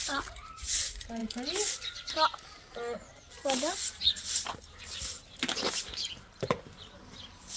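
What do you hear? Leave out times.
Bundled straw broom swishing across a concrete yard in repeated short strokes, with a young child's voice babbling now and then.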